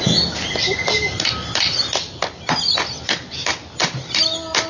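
Claw hammer striking the steel laminated stator casing of an air-conditioner compressor motor in a steady run of sharp blows, about three a second, starting about a second in. The hammering is meant to knock the copper windings loose from the steel.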